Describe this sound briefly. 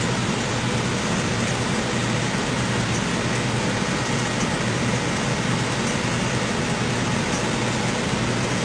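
Outdoor air-conditioner condenser unit running: a steady low hum under an even rushing noise that does not change.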